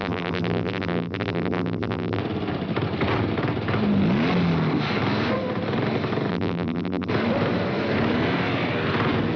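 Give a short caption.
A pack of motorcycles idling low.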